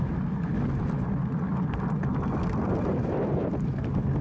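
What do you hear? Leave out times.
Mountain bike rolling along dirt singletrack, heard through a rider-mounted camera: steady wind rumble on the microphone over the tyre and trail rattle.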